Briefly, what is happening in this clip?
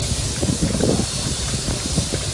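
Steady hiss of steam escaping from a standing steam locomotive, with a low rumble beneath.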